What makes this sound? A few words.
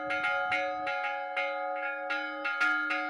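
church bell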